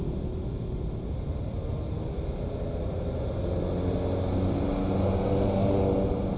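Intercity coach's diesel engine growing louder as the bus approaches and passes close by, loudest about five and a half seconds in, over steady road traffic. The sound is muffled by the camera's casing.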